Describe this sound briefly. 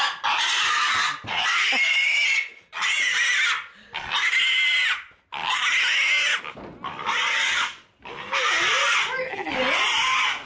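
Oxford Sandy and Black piglet squealing while it is picked up and carried.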